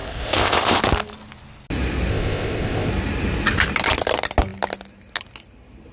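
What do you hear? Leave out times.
Car tyre rolling over and crushing crunchy objects.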